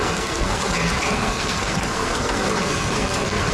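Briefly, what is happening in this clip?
Steady rain falling, an even hiss scattered with the small ticks of individual drops.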